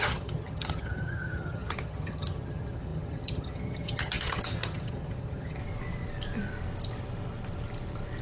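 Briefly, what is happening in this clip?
Plastic bag of vegan mozzarella-style cheese shreds crinkling as it is handled, in a few short bursts.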